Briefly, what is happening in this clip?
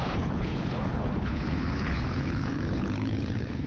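Motocross bike engine under hard riding, heard from a camera on the bike: the revs climb and drop again and again as the rider accelerates, shifts and rolls off.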